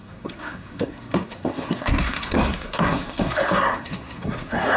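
Shih Tzu getting excited: short knocks and a heavy thump as it scrambles on the wooden floor, then a drawn-out whine near the end.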